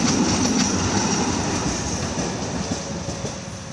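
A Budapest tram passing close on its rails, a rumble with a few wheel clicks early on, fading as it pulls away.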